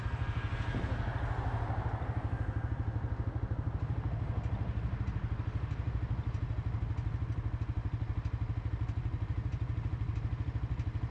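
Suzuki GSX-R sport motorcycle engine idling with a steady, even pulse.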